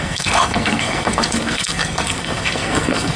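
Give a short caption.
Close-up eating sounds: chewing and biting into fried chicken and slurping chili noodles, an irregular string of wet smacks and sharp clicks.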